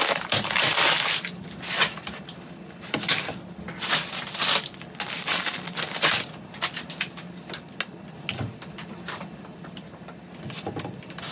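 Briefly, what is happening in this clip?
Intermittent rustling and crinkling, with scattered short clicks and light knocks, as things are handled.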